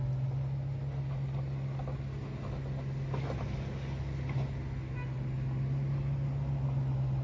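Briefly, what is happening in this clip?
Hitachi compact excavator's diesel engine running with a steady low drone as it works, spreading gravel with its bucket.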